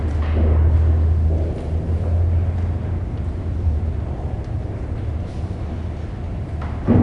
Kungliga Biblioteket, Humlegårdsgatan, Stockholm, Sweden - Study room in the Royal Library, Stockholm
Library study room noise, people walking, handling books, consuming knowledge.
Recorded with Zoom H2n. 2CH, deadcat, handheld.